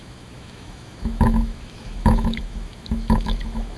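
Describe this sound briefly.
Kayak paddle strokes on an inflatable Advanced Elements AdvancedFrame kayak: the blades dipping and splashing.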